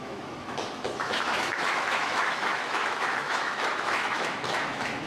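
Concert audience applauding: scattered claps begin about half a second in and swell within half a second into full applause.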